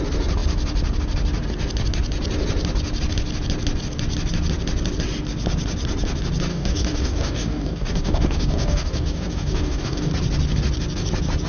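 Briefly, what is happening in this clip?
Pencil scratching on paper in many short, quick strokes, drawing and shading the lines of a sketch.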